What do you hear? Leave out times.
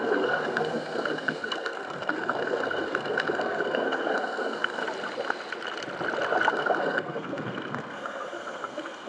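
Underwater water noise picked up by a dive camera: a continuous muffled wash and gurgle of moving water that swells and fades, over a faint steady high tone, with a couple of sharp clicks.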